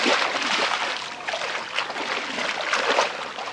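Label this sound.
water splashing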